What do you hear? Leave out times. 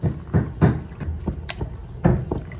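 Water sloshing and splashing in a plastic colander basin as water spinach and cabbage are stirred about with metal tongs, with repeated short knocks and splashes.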